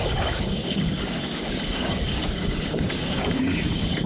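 Wind buffeting the microphone over the steady wash of water around a small open boat at sea.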